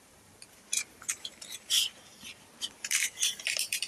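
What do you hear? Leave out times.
Gloved fingers handling a Panasonic Lumix GH5 camera body.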